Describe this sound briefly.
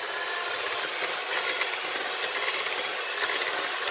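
Ottimo electric hand mixer running steadily, its beaters whisking eggs, sugar and oil in a glass bowl until the batter is pale and foamy.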